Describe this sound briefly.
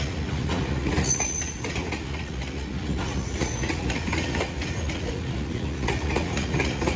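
Train rolling past close by: a continuous steady rumble of wheels running on the rails.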